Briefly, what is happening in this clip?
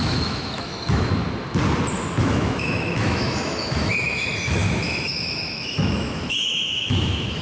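A basketball bouncing on a hardwood gym floor, with sneakers squeaking in short high squeaks as players run. The sound echoes in a large hall.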